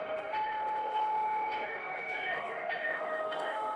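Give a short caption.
O gauge model trains running on the layout: a steady rolling rumble of wheels and motors on the track.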